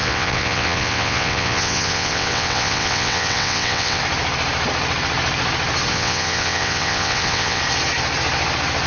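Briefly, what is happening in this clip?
Sawmill band saw running with a steady low hum from its drive.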